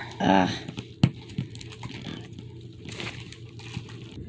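Plastic shrink wrap crinkling and crackling as fingers pick and peel it off a plastic capsule ball, with a sharp click about a second in. The wrap is stuck fast to the ball.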